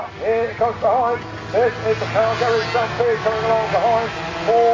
BSB 1998 ... 250 race ... commentary ... one point stereo mic to minidisk ... date correct ... time optional ... John McGuinness would have been a wee bit young ...
England, UK, September 1998